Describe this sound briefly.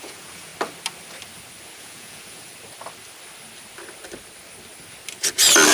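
Scattered light knocks and taps of rough-cut wooden siding boards being handled.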